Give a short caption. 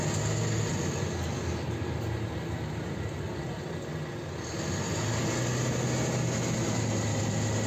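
Interior running noise of a Volvo B9TL double-deck bus, its six-cylinder diesel engine humming under way, heard from the lower deck along with road noise.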